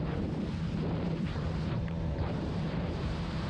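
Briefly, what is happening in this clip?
Bajaj Pulsar NS200's single-cylinder engine running at high revs under full throttle on a top-speed run, with a steady engine note over heavy wind rush on the microphone.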